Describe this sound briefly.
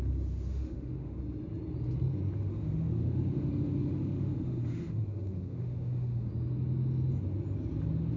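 Scania K410 coach's DC13 inline six-cylinder diesel running under way, heard inside the cabin on the upper deck: a steady low drone whose pitch shifts up and down with engine speed.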